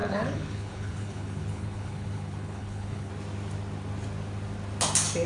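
A steady low electrical-sounding hum runs under everything, with a woman's voice briefly at the very start and again near the end, and a short breathy hiss about five seconds in.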